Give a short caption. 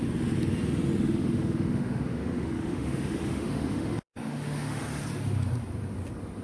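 Road traffic going by: motor vehicle engines, motorbikes among them, running steadily.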